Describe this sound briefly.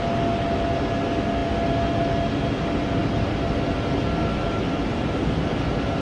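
Electric bounce-house blower running steadily, a continuous hum with rushing air, as it inflates the bounce house.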